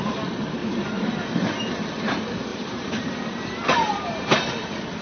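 Tripura Sundari Express passenger coach running on the rails, heard from the open door, with a steady rumble and clatter of the wheels. Two sharp clacks come about half a second apart near the end, the first with a short falling squeal.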